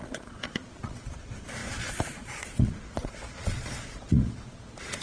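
Handling noise from multimeter test probes and a plastic doorbell chime housing: scattered light clicks and taps, with two dull thumps in the second half as the loudest sounds and faint rustling in between.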